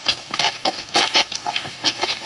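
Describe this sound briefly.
Wet tandoori marinade paste being squished and mixed by hand in a stainless steel bowl.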